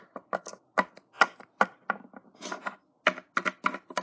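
Plastic Littlest Pet Shop figurines tapping and hopping on a wooden tabletop: a quick, irregular run of sharp clicks, about four or five a second.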